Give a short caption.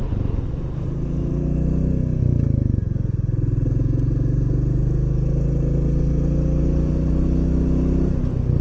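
Royal Enfield Classic 350's single-cylinder engine running under way.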